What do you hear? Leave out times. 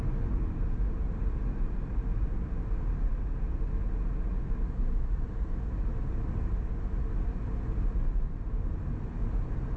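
Steady road noise of a car driving: a constant low rumble of tyres and engine.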